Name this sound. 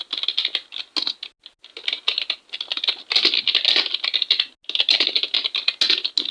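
computer keyboard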